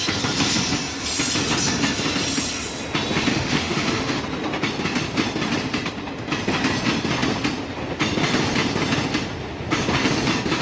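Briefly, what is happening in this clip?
Passenger train's coach wheels clattering loudly over the crossover's rail joints and points.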